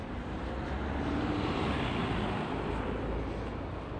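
A car driving past on the street, its noise swelling to a peak about halfway through and then fading.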